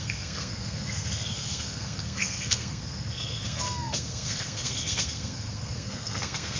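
Outdoor ambience of a steady high insect drone, with a short bird chirp repeating every second or two and one brief falling whistle about halfway. A few faint clicks and a steady low rumble sit underneath.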